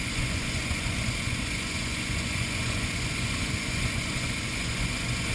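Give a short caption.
1931 Indian 101 Scout's flathead V-twin engine running steadily while the motorcycle cruises on the road, heard from on the bike.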